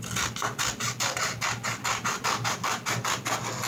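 Scissors trimming paper, a quick run of short crisp snips mixed with the rustle of the paper being handled.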